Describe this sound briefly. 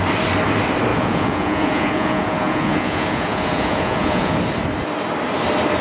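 Jet engines of a Frontier Airbus A320-family airliner landing and rolling out along the runway: a steady, loud rushing jet noise.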